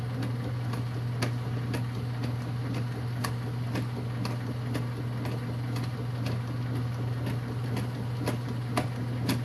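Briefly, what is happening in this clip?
Kenmore 80 Series direct-drive top-loading washing machine in rinse agitation: a steady motor hum with water sloshing and splashing as the agitator churns a load of towels.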